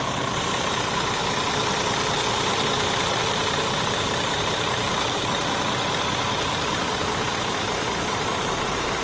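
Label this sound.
truck engine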